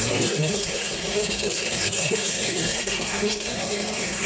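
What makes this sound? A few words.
water tap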